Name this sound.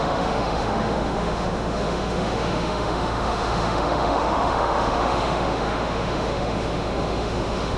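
road traffic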